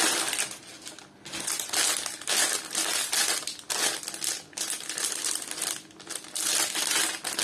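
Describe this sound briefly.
Plastic postal mailer bag and a clear plastic bag crinkling and rustling as they are handled and opened, loud and irregular, coming and going.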